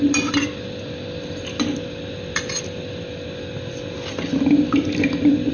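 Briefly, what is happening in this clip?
A ladle scooping chicken curry out of a wok and pouring it into a small metal bowl: gravy sloshing and dripping, with a few sharp clinks of the ladle on metal.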